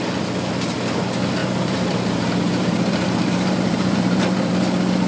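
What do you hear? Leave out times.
Oliver combine harvester running while it cuts standing wheat, a steady engine drone under a broad rattle of its machinery.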